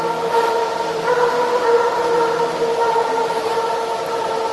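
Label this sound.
whine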